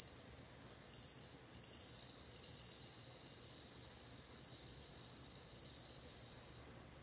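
Japanese bell cricket (suzumushi) singing: one high, clear ringing trill that swells and dips in loudness, then stops suddenly about six and a half seconds in.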